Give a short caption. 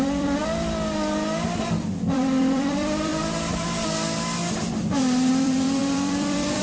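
Nissan 350Z's 3.5-litre VQ35 V6 heard from inside the cabin under hard acceleration: the engine note climbs steadily in each gear and drops sharply at each of several upshifts.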